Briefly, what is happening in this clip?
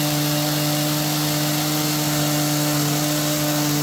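Petrol chainsaw cutting into an old wooden beam at high revs.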